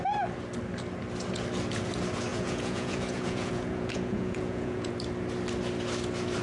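A brief high-pitched squeal of laughter at the very start, then a steady low hum with faint scattered clicks.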